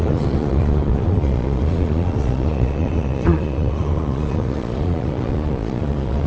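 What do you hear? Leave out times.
Steady low rumble of a metro station hall, a dull even roar.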